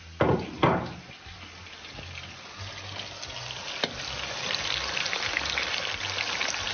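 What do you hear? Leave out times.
Ground-beef hamburger patties sizzling as they fry in a pan.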